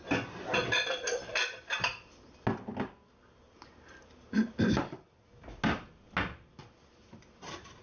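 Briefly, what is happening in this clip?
Eggs being beaten in a stainless steel mixing bowl.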